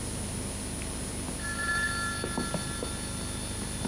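Desk telephone ringing once, a single ring about two seconds long that starts a little past one and a half seconds in, with a few soft knocks during it.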